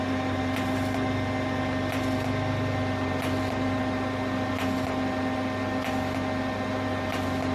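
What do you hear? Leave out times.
TIG welding arc giving a steady electrical hum.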